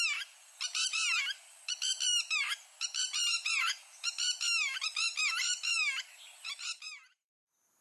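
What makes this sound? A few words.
lapwing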